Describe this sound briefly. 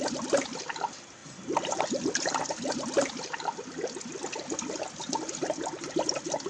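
Aquarium aeration: a continuous stream of air bubbles bubbling up through the tank water.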